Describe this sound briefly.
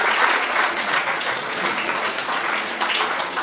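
Audience applauding steadily, with a few voices mixed in.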